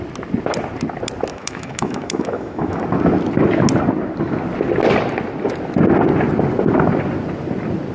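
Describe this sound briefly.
Fireworks and firecrackers going off: many sharp pops and cracks at irregular intervals over a low rumble.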